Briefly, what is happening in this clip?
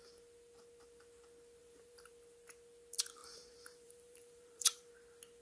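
Close-up mouth sounds of eating a thick black clay-pot paste.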